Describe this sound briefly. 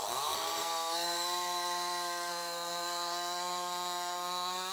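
Ported Stihl 026 two-stroke chainsaw running at working speed.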